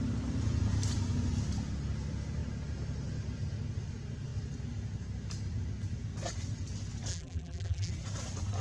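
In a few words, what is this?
vehicle engine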